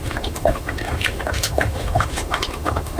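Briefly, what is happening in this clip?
Shiba Inu eating salmon steak and broccoli from a wooden board: a steady string of soft, wet chewing clicks and mouth smacks, close-miked.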